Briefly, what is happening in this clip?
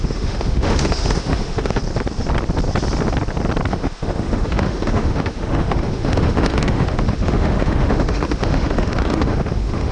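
Wind buffeting the microphone aboard a sailboat under way: a loud, rough rumble strongest in the lows that never lets up.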